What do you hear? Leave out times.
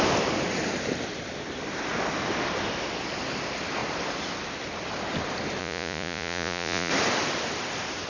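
Sea waves breaking on a beach.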